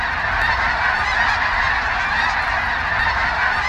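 A huge flock of snow geese calling overhead: a dense, unbroken chorus of many overlapping honks.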